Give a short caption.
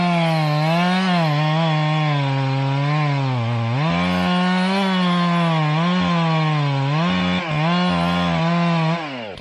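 Old two-stroke chainsaw revving up and cutting wood, running under load with its pitch wavering as the chain bites.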